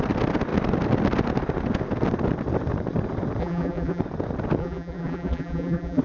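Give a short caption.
Snowmobile engine running steadily while riding along a snow trail, heard from on board through heavy wind noise on the microphone, with a few scattered clicks and knocks from the ride.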